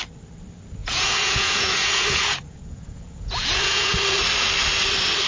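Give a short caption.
DeWalt cordless drill boring holes into a white HDPE disc cut from a cutting board.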